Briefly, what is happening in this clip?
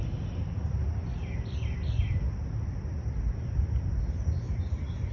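Outdoor ambience.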